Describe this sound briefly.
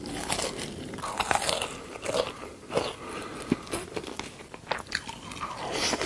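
Close-miked eating sounds: crunchy bites and chewing, a dense run of irregular crisp crunches.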